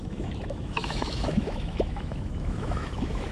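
A small hooked fish splashing at the water's surface as it is reeled in, over light water lapping, with a short splash about half a second in.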